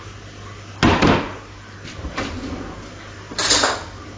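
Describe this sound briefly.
Kitchenware clatter.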